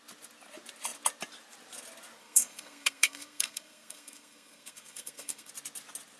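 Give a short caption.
Clinking, clicking and scraping of hand tools and small metal parts as the saw frame's wheels are worked on.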